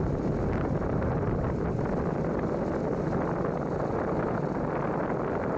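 Steady wind rush buffeting the microphone over the low, even noise of a vehicle moving along a dirt road.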